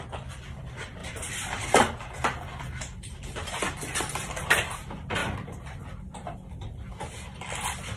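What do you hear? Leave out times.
Plastic branches of an artificial Christmas tree rustling and clicking irregularly as they are handled.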